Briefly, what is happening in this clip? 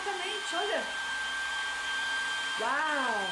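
Compact travel hair dryer running steadily, blowing air with a high motor whine over the rush of air, working normally.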